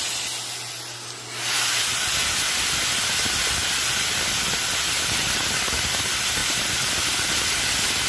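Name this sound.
angle grinder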